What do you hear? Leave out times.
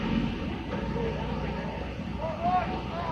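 Steady machinery hum from a concrete mixer truck and concrete pump running at a distance.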